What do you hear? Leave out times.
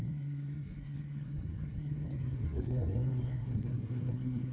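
A motor vehicle engine running steadily nearby, a low even hum.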